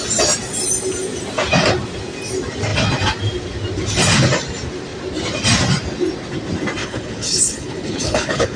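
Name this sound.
freight train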